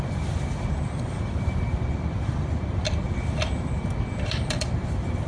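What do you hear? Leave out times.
Steady low rumble throughout.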